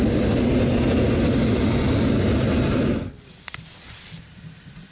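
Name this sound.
balloon burner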